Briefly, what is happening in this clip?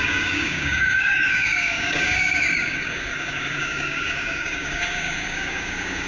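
Go-kart engine running hard.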